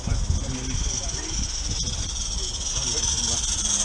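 Small live steam locomotive (16mm scale, 32 mm gauge) hissing steam as it runs toward the listener, the hiss growing steadily louder as it nears.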